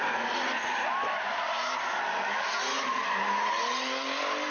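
Drift cars sliding with tyres squealing over high-revving engines whose pitch swells up and down as the throttle is worked.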